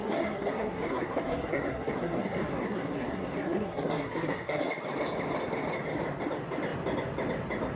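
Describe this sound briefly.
GE Dash 8-32B locomotive's 12-cylinder GE 7FDL diesel running roughly just after its first start from storage. It is kept alive by hand bumps on the layshaft until it can idle on its own.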